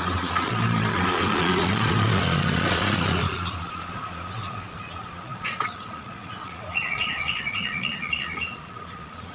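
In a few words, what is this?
vehicle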